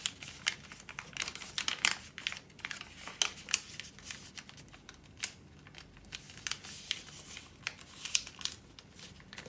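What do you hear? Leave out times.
A large square sheet of origami paper being folded and creased by hand: soft rustling and crinkling as the paper is turned and pressed flat, broken by frequent sharper crackles of creases being made.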